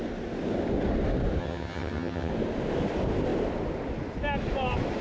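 Small surf waves breaking and washing up the sand in a steady rushing wash that swells and ebbs, with wind buffeting the microphone.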